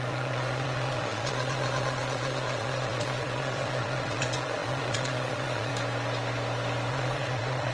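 Motor of a Frankford Arsenal Case Trim and Prep Center running with a steady low hum while a 5.56 brass case is held to its tooling, with a few faint ticks.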